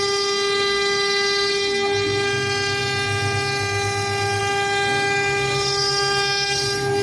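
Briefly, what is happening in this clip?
3 kW water-cooled CNC router spindle running with a steady, high-pitched whine while the bit engraves a wooden board.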